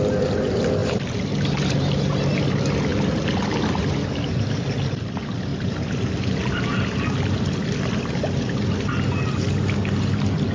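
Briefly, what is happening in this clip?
Shallow muddy water trickling and splashing, with scattered short clicks and rustles from hands working in the mud and grass.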